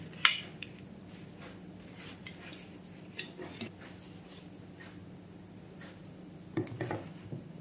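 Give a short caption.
Sparse handling sounds of a folded solid-wood table: light taps and knocks of the wooden boards against each other and the bench.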